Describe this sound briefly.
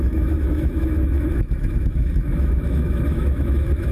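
Wind buffeting the microphone of a handlebar-mounted GoPro Hero 2 on a moving road bike: a loud, steady low rumble mixed with tyre and road noise.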